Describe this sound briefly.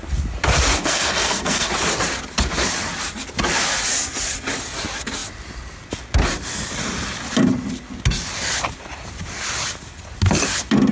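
Snow brush sweeping and scraping snow off a car's hood and windshield in irregular rubbing strokes, with a few sharp knocks along the way.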